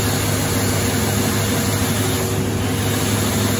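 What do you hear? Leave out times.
Timesaver single-belt wide belt sander with a 20 hp motor running, a steady mechanical hum with the feed conveyor moving.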